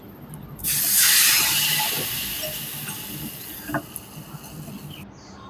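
Liquid ladled from a pot onto a hot iron pan over a wood fire, sizzling. It starts suddenly about a second in, fades steadily over several seconds, and cuts off abruptly near the end.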